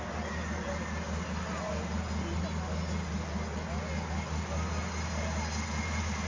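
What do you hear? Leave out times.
Indistinct background chatter of people over a steady low engine drone that holds level throughout.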